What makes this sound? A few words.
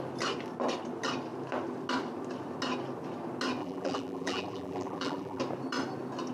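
spatula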